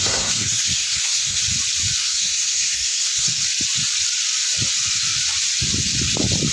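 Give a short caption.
Whole koi fish (climbing perch) shallow-frying in hot oil in a pan: a steady, loud sizzle of oil bubbling around the fish.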